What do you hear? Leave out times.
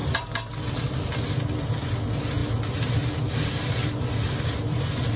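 Egg fried rice sizzling in a wok over a gas burner while a metal spatula scrapes and clicks against the wok as the rice is stirred, with a steady low rumble underneath.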